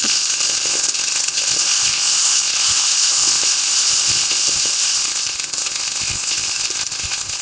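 Conventional fishing reel's drag clicking steadily as a hooked goliath tigerfish pulls line off on a run that will not stop. It is a continuous, high-pitched ratcheting buzz.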